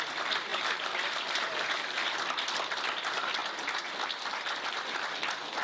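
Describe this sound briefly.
Audience applauding.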